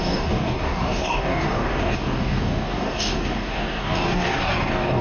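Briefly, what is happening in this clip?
Ashok Leyland tourist bus's diesel engine running under way, heard from the driver's cab with road noise.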